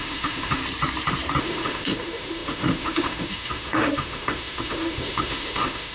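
Metal spoon stirring spring onion leaves and spices in a small pan of hot oil: a steady faint sizzle with scrapes and taps of the spoon against the pan, the sharpest tap about two seconds in.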